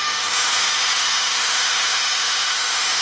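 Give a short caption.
Small handheld rotary tool running and grinding against the sword's hilt, a steady hiss-like whir.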